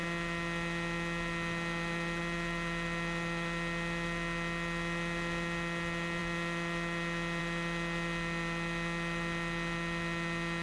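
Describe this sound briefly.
Airstar Mongoose RC helicopter's engine and rotor running at a constant speed in flight, heard up close from a camera strapped to its nose: a loud, steady hum at one pitch with many overtones.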